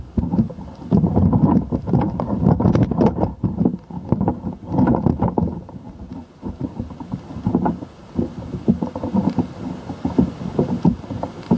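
Handling noise from a camera held up on a pole: irregular rubbing and knocking with scattered clicks, and some wind buffeting the microphone, busiest in the first half.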